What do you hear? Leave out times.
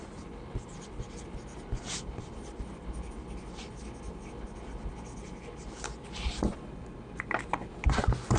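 Trading cards and a plastic card sleeve handled on a tabletop.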